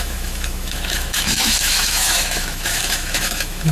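Small clear plastic zip bags of diamond-painting drills crinkling and rustling as they are handled and shifted on a table, with a few sharp clicks, the clearest about a second in.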